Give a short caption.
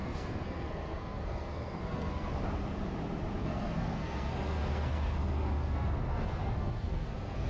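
Steady rumbling noise of a bicycle ride, with wind and road noise and a low engine-like hum.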